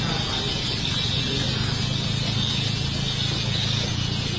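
Steady low hum of an idling car engine, with a constant high drone of forest insects over it.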